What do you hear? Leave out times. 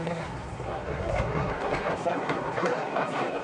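Blackpool's illuminated Western Train tram running along the track, heard from inside the carriage: a continuous rolling noise.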